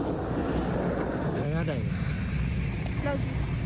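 The diesel engine of a Volvo coach bus running close by: a loud, steady low rumble.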